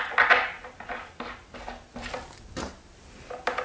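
Irregular clicks and rattles of small hardware being handled: a rubber bumper, its Allen screw and an Allen wrench being fitted against the wooden side board of a Dobsonian telescope base.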